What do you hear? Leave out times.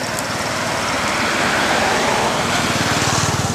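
A motor vehicle passing by.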